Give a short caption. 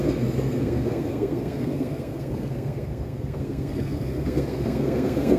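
Sea waves washing against the breakwater rocks, with wind on the microphone, under a low engine drone that steps to a new pitch a few times.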